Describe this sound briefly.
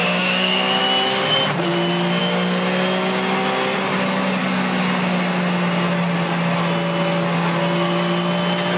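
Porsche 996 Cup car's flat-six engine heard from inside the cabin under acceleration, rising in pitch.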